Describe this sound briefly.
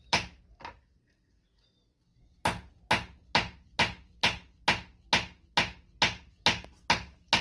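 Hammer blows on a silver ring piece held on a steel bench block.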